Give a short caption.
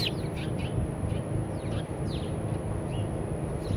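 House sparrows chirping.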